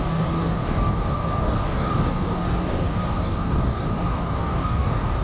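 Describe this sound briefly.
A radio-controlled model airplane's motor and propeller droning steadily in flight, heard from on board with wind rushing past.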